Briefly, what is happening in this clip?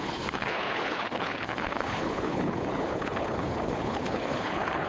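Wind rushing over a handheld camera's microphone while snowboarding downhill, mixed with the board sliding over hard snow. The noise is loud and steady, with small swells.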